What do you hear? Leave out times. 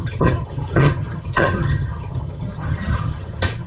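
Heavy cleaver chopping a wet mound of minced meat, onion and herbs on a thick wooden chopping board.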